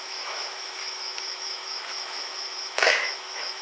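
A faint, steady high-pitched drone with a fainter low hum under it, and one short breathy puff about three seconds in.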